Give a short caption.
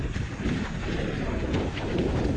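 Wind rushing over the microphone during a mountain-bike trail ride, with scattered clicks and rattles from the bike over rough ground.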